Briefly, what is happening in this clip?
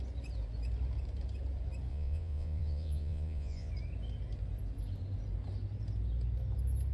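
Steady low rumble with small birds chirping now and then, in short rising and falling calls.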